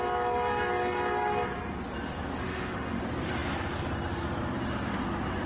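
EMD GP38-3 diesel switcher locomotive sounding a held multi-note horn chord, which cuts off about one and a half seconds in. After that comes the steady low rumble of the locomotive approaching.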